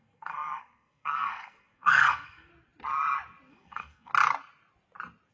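Demoiselle crane calling: a series of about seven short calls, with the loudest just after one and a half seconds in and again about four seconds in.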